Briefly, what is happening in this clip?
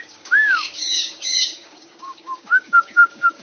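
Red-breasted parakeet whistling a short learned phrase over and over.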